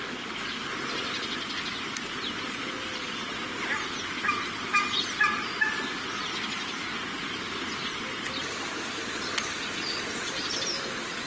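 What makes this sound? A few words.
peacock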